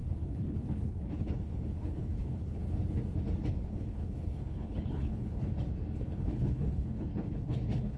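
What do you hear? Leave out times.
Passenger-train wheels running over the rails at about 45 km/h on a mountain grade, heard from a coach window: a steady low rumble with irregular clacks from the rail joints.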